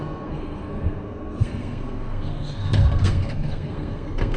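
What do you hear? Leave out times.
Inside a standing passenger train coach.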